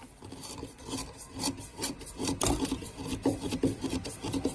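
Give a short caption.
Hand work on an old TV set: irregular knocks, clicks, rubbing and scraping.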